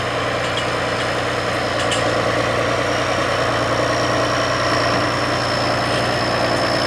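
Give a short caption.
John Deere 4620 tractor's six-cylinder turbocharged diesel running steadily under load as it pulls a 12-row planter, growing gradually louder as it approaches.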